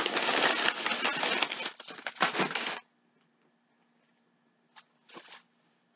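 Thin plastic shopping bag and bread packaging crinkling and rustling as they are handled. The rustling stops about two and a half seconds in, and a short rustle comes near the end.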